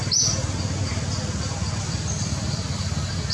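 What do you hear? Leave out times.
Forest ambience.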